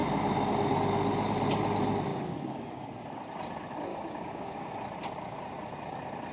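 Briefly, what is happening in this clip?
Diesel truck engine running under load while towing a boat on a hydraulic trailer.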